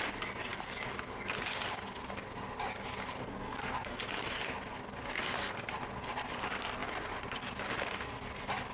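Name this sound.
paper wrapping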